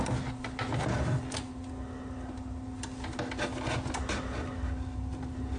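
Light clicks and taps of wire ends and a plug being handled and twisted together, scattered irregularly, over a faint steady hum.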